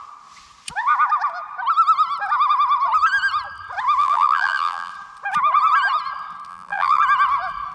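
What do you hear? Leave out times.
Birds calling.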